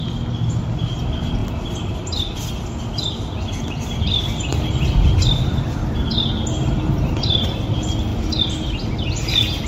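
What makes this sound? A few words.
bird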